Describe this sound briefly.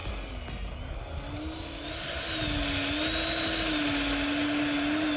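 Freewing Yak-130's 70 mm electric ducted fan whining steadily as the model jet taxis, growing louder as it comes close.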